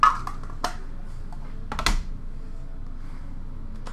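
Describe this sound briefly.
Hockey card box and its packaging being opened and handled: scattered taps, clicks and short rustles of cardboard and cards.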